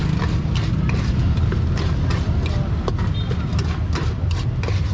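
Metal spoon clinking and scraping against a metal bowl as corn kernels are stirred, in quick irregular strokes, over a steady low rumble of street traffic.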